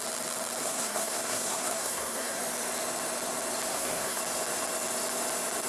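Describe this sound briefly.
Fiber laser marking machine running while it deep-engraves an aluminium plate: a steady mechanical buzz with a constant held tone.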